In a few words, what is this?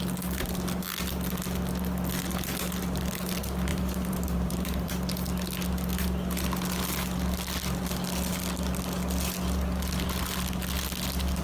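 plastic bag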